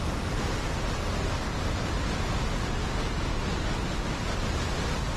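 Waterfall roaring close by: a loud, steady rush of falling water with no let-up.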